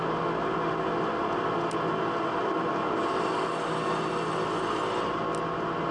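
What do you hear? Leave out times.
Belt- and gear-driven metal lathe running steadily while turning a metal workpiece, its motor and drive giving an even hum of several steady tones.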